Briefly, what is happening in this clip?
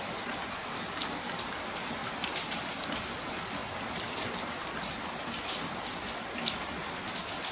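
Steady rain falling, with many small sharp drop ticks.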